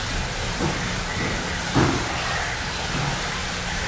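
Steady hiss of background room noise, picked up by the camera's built-in microphone, with a faint brief sound about two seconds in.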